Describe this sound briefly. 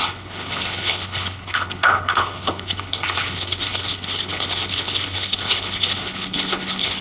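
Small metallic clicks and scrapes of a hex key working a set screw in the steel handle sleeve on a lathe spindle.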